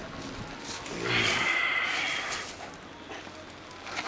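Dromedary camel giving a rasping groan about a second in, lasting about a second and a half, as it is being led down to kneel.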